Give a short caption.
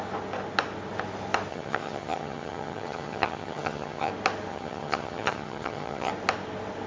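Small kitchen knife slicing strawberries on a plastic chopping board.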